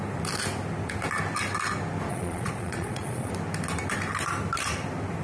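A plastic toy knife and toy vegetables clattering on a plastic cutting board: scattered clicks and clacks in three clusters, with a few short rasps as the knife cuts through the toy vegetable halves.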